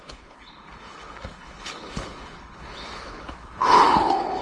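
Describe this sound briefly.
Footsteps scuffing and clicking on a stony riverbank.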